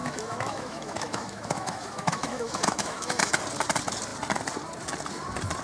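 People talking in the background while a horse canters on a sand arena, its hoofbeats heard as soft thuds.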